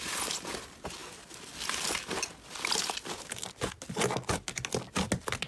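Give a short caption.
Slime being squeezed and pressed by hand: a fast, irregular run of small sticky clicks and pops.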